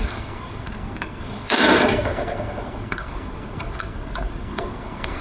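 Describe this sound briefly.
Small metal clicks and taps of a hex key turning the pivot screws on an electric pruning shear's blade head.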